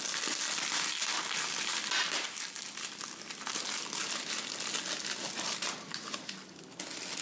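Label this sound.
packaging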